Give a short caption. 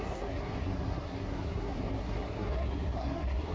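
8500 series electric train running at speed, heard from inside the car: a steady rumble from the wheels and running gear, with the hum of its Hitachi traction motors.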